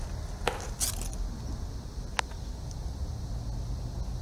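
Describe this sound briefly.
Low, steady rumble of wind and handling noise on the microphone of a camera carried on a moving bicycle.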